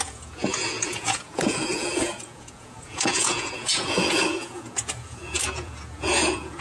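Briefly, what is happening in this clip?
Hands cinching a plastic zip tie around a stretch belt on the crankshaft pulley: scattered light clicks and rubbing, faint, over a low steady hum.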